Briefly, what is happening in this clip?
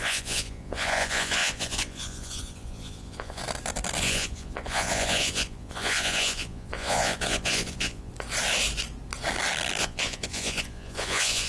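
Knife blade shaving a block of Colift gym chalk.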